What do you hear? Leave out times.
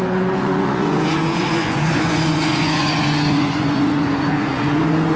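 Jet noise from an F-35's single Pratt & Whitney F135 afterburning turbofan during a flypast.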